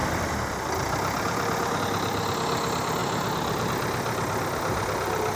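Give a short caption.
New Holland farm tractor's diesel engine running under load as it pushes loose soil with its blade.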